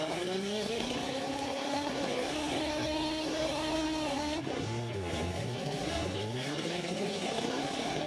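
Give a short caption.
Demolition derby car's engine running through open exhaust stacks that stick up through the hood, revving up and dropping back over and over as the car drives.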